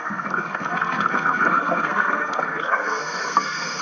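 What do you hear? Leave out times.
Scuba breathing underwater.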